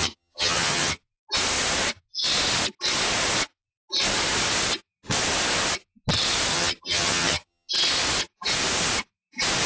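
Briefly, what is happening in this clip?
Barn owl owlets giving rhythmic harsh hissing food-begging calls, the so-called snoring.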